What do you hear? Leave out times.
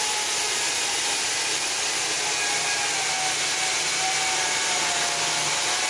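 Handheld diamond chain saw cutting into a concrete wall: a steady, loud grinding whine.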